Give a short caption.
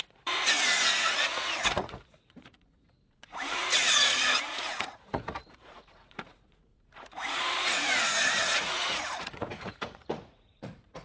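Festool track saw crosscutting framing lumber.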